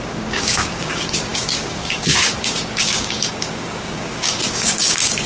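Kittens playing with small toys on a carpeted floor: scattered light clicks and rustles, with one louder thump about two seconds in.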